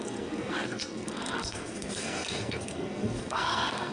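Cowboy-boot heels clicking on a tiled floor, a few scattered steps and small knocks, with a short rustling noise near the end that is the loudest sound.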